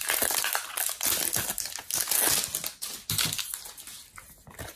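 Plastic wrapper of a Mega Match Attax trading-card packet crinkling and tearing as it is pulled open, loudest in the first three seconds; then quieter rustles and light clicks as the cards are handled.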